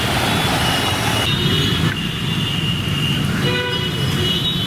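Road traffic noise from vehicles on a waterlogged street, with vehicle horns honking; one horn sounds briefly about four seconds in.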